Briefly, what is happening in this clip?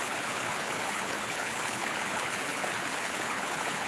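Rushing water of a rocky mountain stream and small waterfall, a steady wash.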